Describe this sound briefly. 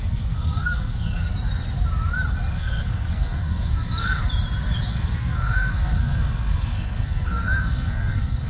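Wild birds calling over a steady low background rumble.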